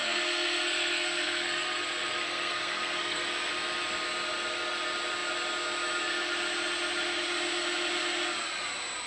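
CNC spindle motor driven by a VFD speeding up over about a second, then running at a steady speed with a steady whine, and slowing down near the end.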